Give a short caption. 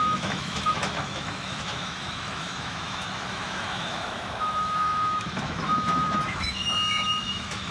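Caterpillar 324E tracked excavator's diesel engine running while the machine travels.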